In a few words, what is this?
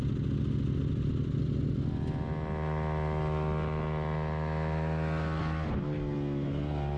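motorcycle engine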